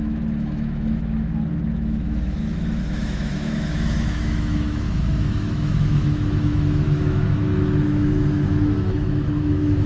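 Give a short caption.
Motor vehicle running with a steady low hum.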